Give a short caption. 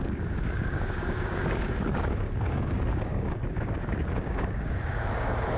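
Massey Ferguson 8130's straight-piped, turbocharged Perkins 1006.6 six-cylinder diesel running loudly as the tractor drives along, heard from beside the open exhaust stack.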